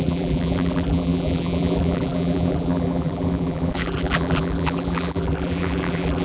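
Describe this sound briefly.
Steady wind rushing over the microphone, a low, even rumble, with a few faint clicks from plastic toys being handled.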